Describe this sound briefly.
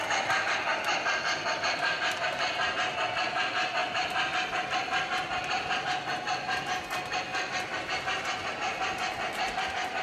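O-gauge model steam train running past: wheels clicking over the rail joints and the locomotive's sound system chuffing and hissing, fading slowly as it moves away.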